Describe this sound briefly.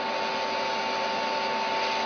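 Steady motor whine of a small rotary tool and a nail-salon dust-extractor fan running together.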